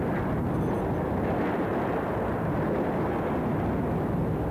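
Hurricane-force wind blowing hard and steadily, buffeting the camcorder's microphone into a continuous low rumble.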